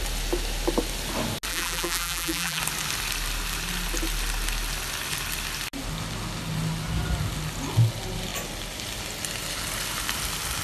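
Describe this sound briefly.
Marinated chicken pieces sizzling in olive oil in a nonstick frying pan.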